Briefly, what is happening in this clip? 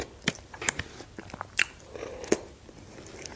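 Close-miked eating sounds of a person chewing and biting food. Many short, irregular wet mouth clicks and smacks, with a few crunchy bites.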